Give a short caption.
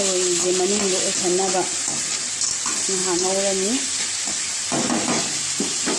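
Snails and diced carrots sizzling as they are stir-fried in a metal wok, a slotted metal spatula scraping and stirring through them.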